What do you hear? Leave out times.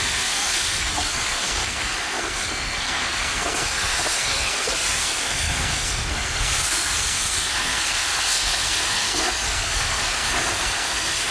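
Oxy-fuel cutting torch hissing steadily as its oxygen jet burns through the thick steel of a steam locomotive's wheel and frame, with an uneven low rumble beneath.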